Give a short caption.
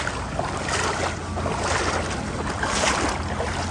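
Rushing, splashing water and wind noise with irregular surges, over a steady low hum.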